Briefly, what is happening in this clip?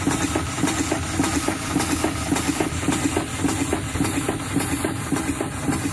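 Model Murdoch Aitken table steam engine running steadily, its rapid exhaust beats mixed with a hiss of steam.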